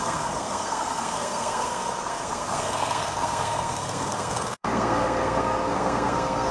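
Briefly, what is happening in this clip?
1967 Ski-Doo Olympique snowmobile's 250cc single-cylinder two-stroke engine running steadily as the sled travels the trail.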